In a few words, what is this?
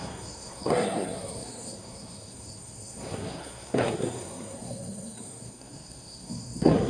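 firecracker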